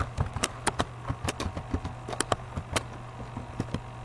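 Typing on a computer keyboard: a run of irregular clicking keystrokes, sparser near the end, over a steady low hum.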